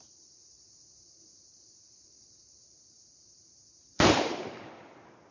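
A single shot from a Derya MK-12 semi-automatic 12-gauge shotgun a little over three and a half seconds in, echoing away over a second or so, over a steady high-pitched buzz of insects.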